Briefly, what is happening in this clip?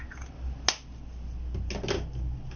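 Irregular light clicks and taps of plastic-barrelled gel crayons being handled, one put down and the next picked up.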